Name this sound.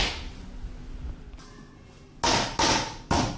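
steel plate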